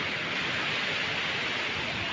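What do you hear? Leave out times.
Steady rush of water spilling over the rocky outlet of an overflowing lake.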